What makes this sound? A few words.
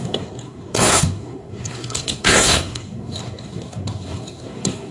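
cable tie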